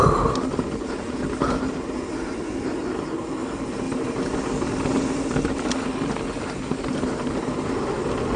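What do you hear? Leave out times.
Mountain bike ridden downhill on a dirt jump trail: a steady rumble of tyres on dirt with a constant hum, broken by many short knocks and rattles from bumps, landings and the bike's chain and frame.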